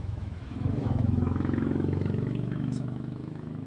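A motor vehicle passing close by: its engine grows louder about a second in and then fades away.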